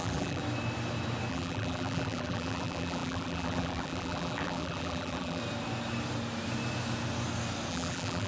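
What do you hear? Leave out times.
Liebherr 976 crawler excavator's diesel engine running steadily under load, with a steady high whine over it as the machine digs and swings.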